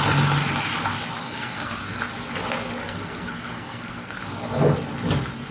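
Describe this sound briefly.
Chopped onions sizzling in hot oil in a nonstick pan as they fry and soften.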